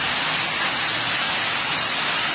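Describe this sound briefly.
Rain falling steadily on grass and leaves, an even hiss without breaks.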